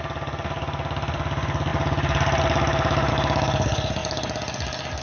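An engine running with a fast, even pulsing beat, growing louder to a peak about three seconds in and then fading.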